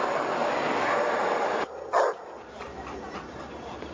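Steady crowd din of a busy dog-show hall, cut off suddenly about two seconds in; then a dog barks once, loud and short, over a quieter background.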